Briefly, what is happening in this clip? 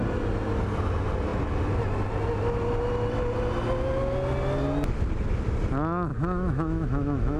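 Kawasaki ZX12R's inline-four engine running as the bike rides off at low speed, the revs climbing and dropping several times.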